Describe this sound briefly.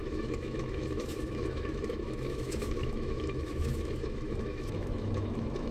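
Saag (mustard greens) simmering in a partly covered steel pot on the hob, a steady bubbling, with light clicks of a knife against a plate as a tomato is cut.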